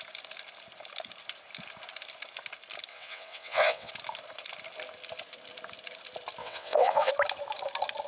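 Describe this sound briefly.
Water noise picked up by a camera during a spearfishing dive.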